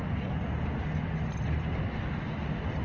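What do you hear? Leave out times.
Steady city street noise: road traffic running, with people's voices in the background.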